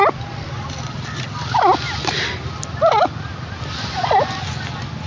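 Grey francolin calling: five short, wavering notes about a second apart, each falling quickly in pitch.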